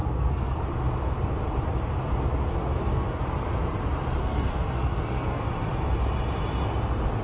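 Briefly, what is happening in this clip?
Steady low rumble of background noise without a break, with faint high chirps or ticks now and then.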